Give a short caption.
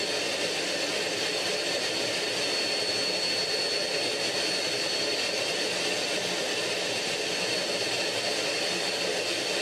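MiG-15 jet fighter's engine running steadily in cruise flight, heard inside the cockpit as an even rushing roar with a thin, steady high whine over it.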